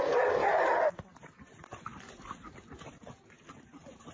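A dog's loud barking, cut off suddenly about a second in; after it, only faint background noise.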